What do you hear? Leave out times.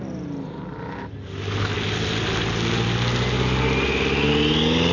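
Hard-revved BMW E30 engine, its pitch climbing and falling over and over as the car pulls away, with sharp pops between the revs.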